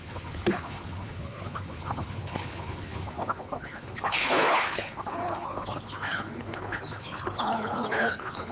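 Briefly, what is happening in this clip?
Chickens clucking and calling.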